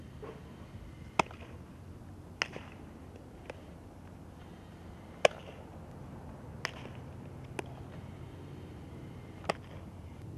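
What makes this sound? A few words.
softball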